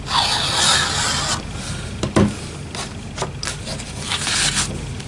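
Paper rubbing and sliding against paper and the craft mat as designer paper is handled and pressed into place: a scraping rustle lasting about a second, a single sharp click midway, then a few light ticks and a second short rub near the end.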